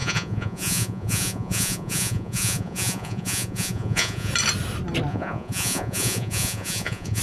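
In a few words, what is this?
spray can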